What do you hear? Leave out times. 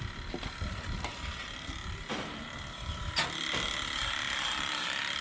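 Electric animal clippers running with a steady high whine while cutting the hair of a cow's tail switch.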